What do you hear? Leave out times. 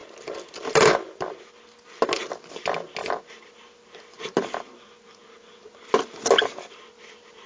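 Silicone spatula stirring and scraping thick soap batter in plastic measuring cups, with scattered light clicks and several louder knocks as cups and utensils are set down or tapped on a stainless steel counter. A faint steady hum runs underneath.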